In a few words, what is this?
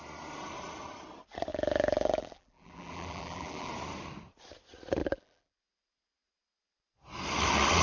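leopard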